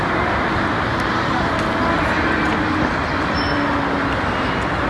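Steady city ambience: a constant hum of traffic with no single event standing out.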